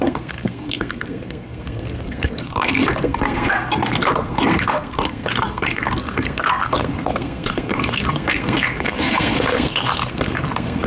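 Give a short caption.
Close-miked ASMR mouth sounds: a dense run of lip smacks, mouth clicks and chewing noises from a man chewing with an empty mouth, miming eating air.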